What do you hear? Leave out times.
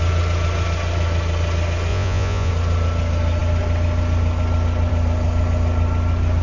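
Mazda MX-5's 1.8-litre four-cylinder engine idling steadily.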